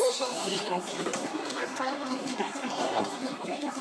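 Chatter of many overlapping voices in a large room, opening with one short, loud voice.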